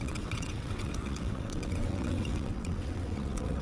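Irregular sharp clicks and rattles of a fishing reel and rod being worked as a hooked fish is fought, over a steady low rumble.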